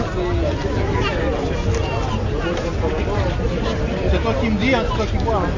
saint denis de la reunion marché de nuit
marché de nuit lors de la commémoration de lentrée dans le patrimoine de lUNESCO
St Denis, Reunion